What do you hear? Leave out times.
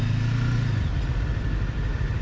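Rusi Cyclone 400S motorcycle being ridden, its engine running under road and traffic noise.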